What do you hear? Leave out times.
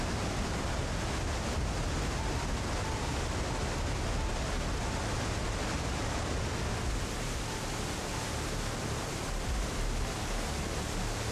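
Heavy water of Iguazu Falls pouring down in a steady, loud rush of white noise with a strong deep rumble underneath.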